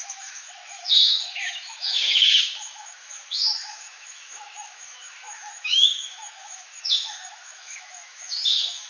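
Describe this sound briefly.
Parrots calling.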